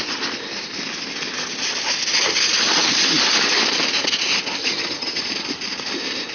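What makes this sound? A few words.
footsteps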